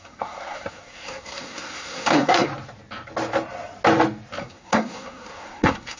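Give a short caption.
Plastic case of a Macintosh 12" RGB monitor being worked off by hand: irregular clicks, knocks and scrapes of plastic.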